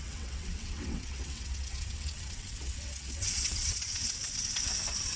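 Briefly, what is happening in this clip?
Sliced white onions sizzling on a hot flat-top griddle.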